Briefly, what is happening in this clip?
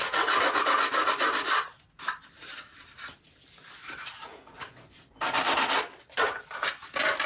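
Hand sanding with folded 80-grit sandpaper, scuffing the surface of a plastic model-airplane gear pod to give filler something to grip.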